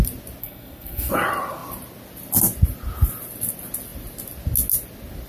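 Stainless steel watch bracelet and its clasp clicking as they are handled and fastened: scattered sharp metallic clicks, the loudest about two seconds in, with a soft rustle shortly before.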